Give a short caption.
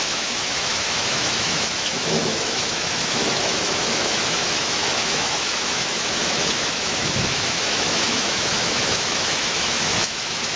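Heavy rain pouring down steadily in a violent storm, a constant dense hiss of downpour.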